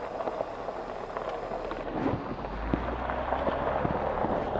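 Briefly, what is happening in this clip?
BMW R1200 GS Adventure motorcycle riding on a gravel road.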